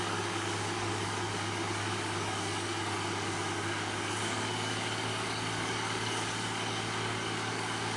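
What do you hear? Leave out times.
Diesel engine of a 120 hp SJH tractor running steadily while it pulls a moldboard plough through the soil.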